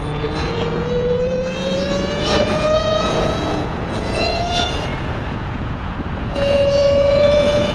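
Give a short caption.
Supercharged 6.2-litre Hemi V8 of a Dodge SRT Hellcat. It runs with a steady low drone.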